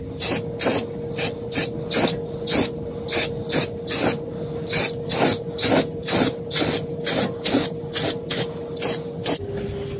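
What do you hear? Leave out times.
Aerosol can of black spray paint sprayed in short bursts.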